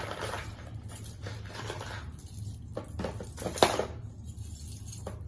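Hands rummaging through a box of mixed costume jewelry. There is a soft rustle for the first couple of seconds, then a few sharp clicks and clinks of pieces knocking together, the loudest a little under four seconds in.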